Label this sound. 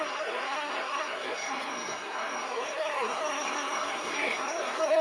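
electric motor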